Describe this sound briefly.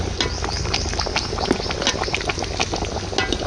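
A metal utensil clinking and scraping against a pot or dish in irregular clicks and knocks, as when stirring or serving pork curry.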